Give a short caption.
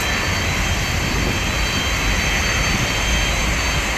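Jet airliner taking off.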